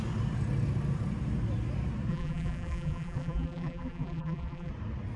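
Steady low rumble of vehicle noise heard from inside a car's cabin.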